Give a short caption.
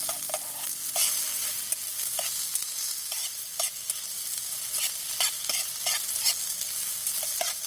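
Canned button mushrooms sizzling as they are stir-fried in a pan, with a spatula or spoon repeatedly clicking and scraping against the pan.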